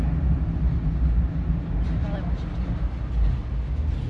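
Inside a moving car's cabin: the steady low rumble of the engine and tyres on the roadway.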